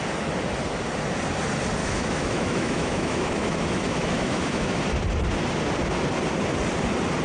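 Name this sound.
ocean waves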